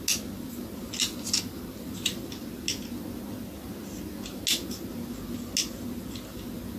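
Sparse, sharp plastic clicks at irregular intervals, the loudest about four and a half seconds in, from small hard plastic puzzle pieces being handled and fitted together.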